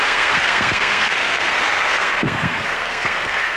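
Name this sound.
applause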